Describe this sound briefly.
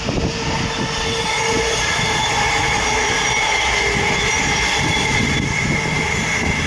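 A pair of Class 221 Super Voyager diesel-electric trains passing through the station at speed: a steady rumble of wheels on rail, with several steady high whining tones over it.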